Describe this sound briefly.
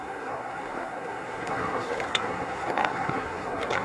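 Thundercat race boat's outboard engine running hard, its pitch dipping and recovering over and over as the boat bounces across the swell.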